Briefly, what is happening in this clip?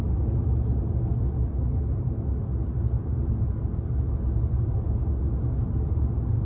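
Steady low rumble of road and engine noise inside a moving vehicle's cabin at highway speed.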